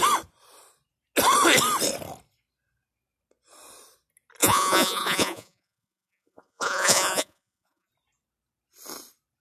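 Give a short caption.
A person in a long coughing fit.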